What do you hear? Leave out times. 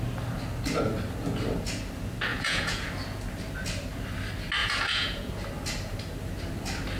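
Plastic Triominos tiles clicking and clattering on a tabletop as they are handled and set down, in a few short bursts.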